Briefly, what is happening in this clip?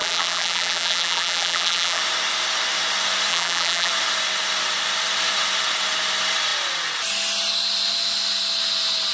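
Angle grinder with a red abrasive disc polishing a steel claw hammer head.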